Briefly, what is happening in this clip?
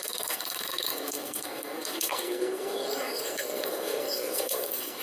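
Scattered metal clicks, taps and clinks of a piston in a piston-ring compressor being worked into an engine block's cylinder bore.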